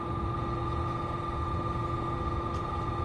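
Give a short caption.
Steady machinery hum in a bus wash bay: an even low rumble with several steady whining tones over it, unchanging throughout.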